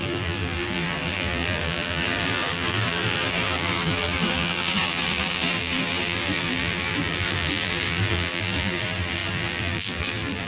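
Outdoor street ambience: a steady low rumble, swelling with hiss about three and a half to six and a half seconds in, and a sharp click about nine and a half seconds in.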